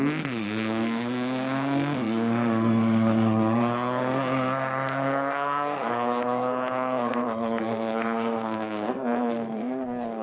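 Peugeot 208 rally car's turbocharged three-cylinder engine on a special stage. The revs dip and pick up as it slides through a hairpin, then it pulls away hard with the engine note jumping at each gear change, several times.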